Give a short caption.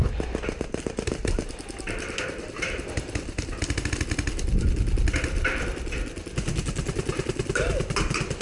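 Rapid, continuous clicking fire from airsoft guns.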